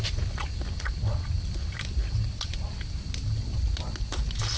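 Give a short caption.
Close-up mouth sounds of a man biting and chewing cooked snake meat: many short wet smacks and crunches, irregular throughout, over a constant low rumble.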